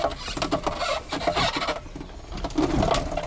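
Irregular knocks and clatter of a dirt bike being rolled out of a van and down a metal loading ramp, with one louder knock about two and a half seconds in.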